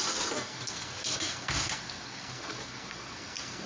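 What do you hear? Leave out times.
Utensils stirring batter in a stainless steel mixing bowl: scraping and clinking against the metal.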